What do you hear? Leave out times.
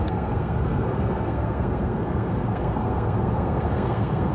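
Car driving slowly along a narrow asphalt path: a steady low rumble of engine and tyres.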